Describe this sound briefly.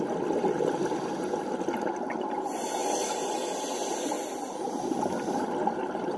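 Scuba diver breathing through a regulator underwater.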